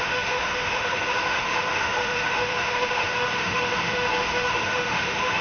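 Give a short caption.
An engine running steadily at an even hum.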